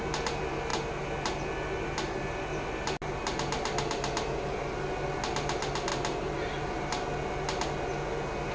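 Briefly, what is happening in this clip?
A series of sharp clicks over a steady low hum: a few single clicks.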